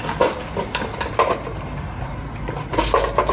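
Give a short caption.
A Rottweiler and a Fila Brasileiro eating dry kibble from aluminium bowls: chewing and crunching, with the metal bowls clinking and knocking in irregular clatters.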